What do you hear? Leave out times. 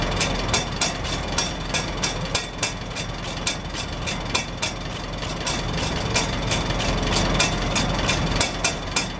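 Farmall Super H's four-cylinder engine idling steadily through a straight vertical exhaust stack, with a rapid, even beat of exhaust pulses. Irregular sharp taps sound over it as the hinged flapper rain cap on the stack lifts and drops on the pulses.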